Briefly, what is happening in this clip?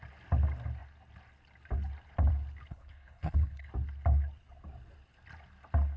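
Waves slapping against the hull of a small boat crossing choppy, wind-driven water.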